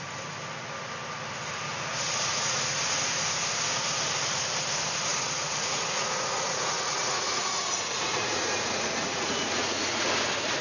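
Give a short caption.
A Norfolk Southern freight train's lead diesel locomotive sounds its air horn in two long blasts.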